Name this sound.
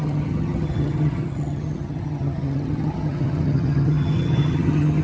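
engine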